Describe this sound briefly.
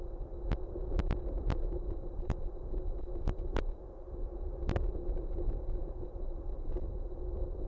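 Wind noise on an exposed nest-camera microphone high on a tower.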